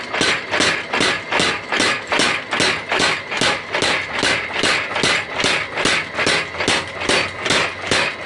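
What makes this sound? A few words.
power hammer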